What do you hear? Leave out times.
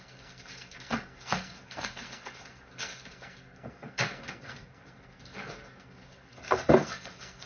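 Irregular knocks and clatter of things being handled and set down on a wooden kitchen counter.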